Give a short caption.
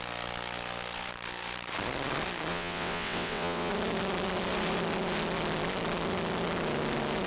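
ETFD2 flying-disc multicopter's electric motors and propellers.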